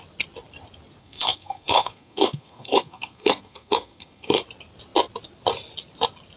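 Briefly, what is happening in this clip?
Close-miked eating sounds from a person eating rice and fish by hand: a steady run of wet chewing clicks and mouth smacks.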